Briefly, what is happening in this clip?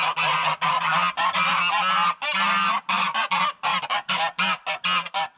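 Domestic grey geese honking loudly in alarm as they guard their nests.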